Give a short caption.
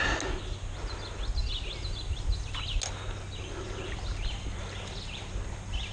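Birds chirping lightly on and off.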